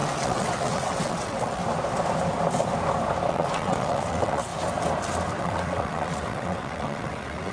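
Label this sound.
truck engine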